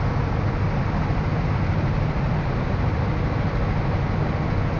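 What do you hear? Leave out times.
Go-kart engine running steadily during a race, a constant low sound with no clear revving up or down.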